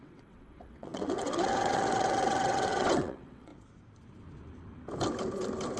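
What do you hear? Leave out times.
Electric sewing machine stitching fabric piping around a cord. It runs in two spells.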